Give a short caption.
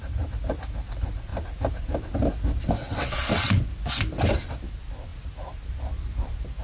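Rubber eraser scrubbing back and forth on the page of an old paperback to lift pencil writing.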